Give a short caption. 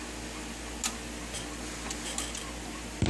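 Zenith Cobra-Matic record changer cycling: a steady low hum with a few sharp mechanical clicks and clunks as the changer drops the record and swings the tone arm.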